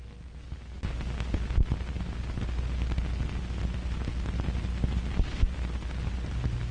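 Worn film soundtrack noise: a low hum, then a steady hiss that comes in suddenly about a second in, sprinkled with irregular crackles and sharp pops.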